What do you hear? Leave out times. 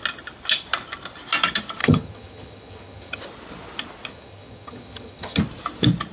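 Cast-iron and steel parts of a Massey Ferguson 35 hydraulic lift cover clinking and knocking irregularly as the hydraulic cylinder is handled and seated in the housing, with some strikes ringing briefly and a few short pauses.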